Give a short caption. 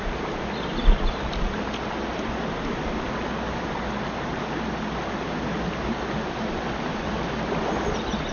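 River water running steadily over a shallow, rippling stretch, with a few brief faint noises on top.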